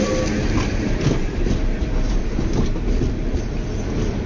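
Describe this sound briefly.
Tram running on its rails: steady, loud wheel-on-rail running noise.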